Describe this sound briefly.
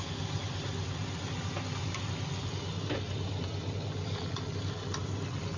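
Chicken karaage deep-frying in hot oil: a steady bubbling sizzle over a low steady hum, with a few sharp pops.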